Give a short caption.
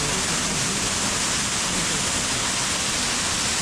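Steady rushing noise, like running water or wind, with no distinct events.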